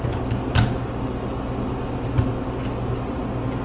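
Small plastic handling clicks as a parachute unit is fitted onto a drone's plastic shell, one sharper click about a second in and a few faint ones later, over a low steady hum.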